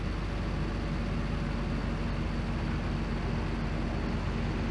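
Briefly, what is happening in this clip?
Engines of a tracked compact loader and a tractor running steadily while they move a loaded house-moving trailer.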